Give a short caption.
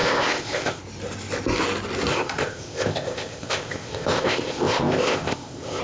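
Cardboard packaging being opened and handled.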